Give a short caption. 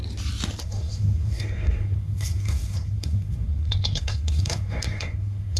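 Bare speaker driver with a torn, burnt paper cone, driven by an amplifier: a steady low hum with irregular crackles and sharp clicks.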